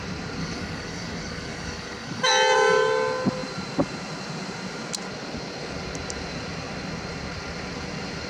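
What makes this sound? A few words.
train horn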